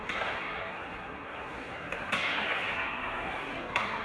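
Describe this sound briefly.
Hockey game play on the rink.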